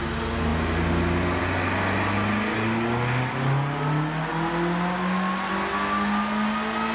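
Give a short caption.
Turbocharged VW 1.8T four-cylinder engine with an F21T hybrid turbo, running on a chassis dyno.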